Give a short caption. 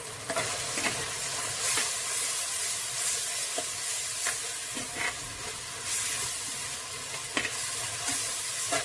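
Onions, tomatoes and ginger-garlic paste sizzling in hot oil in an earthen clay pot, being fried until the raw ginger-garlic smell cooks off.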